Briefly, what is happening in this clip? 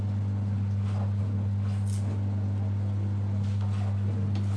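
A steady low electrical hum, with a few faint clicks of a knife cutting food on a plastic chopping board.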